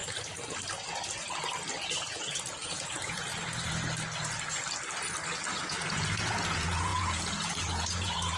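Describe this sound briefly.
Water trickling steadily.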